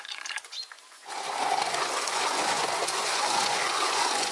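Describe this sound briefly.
Hand-cranked rotary drum grater grinding nuts into a glass bowl.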